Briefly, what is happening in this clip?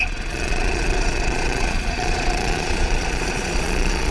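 A go-kart's motor runs steadily at speed.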